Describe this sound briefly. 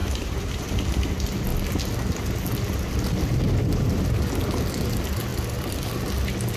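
Steady rain falling on wet streets and pavement, with low rumbles of thunder.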